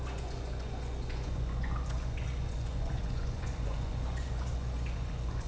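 Water dripping and trickling on a wet fish-cleaning bench, with scattered small wet taps and clicks as eel fillets are handled, over a steady low hum.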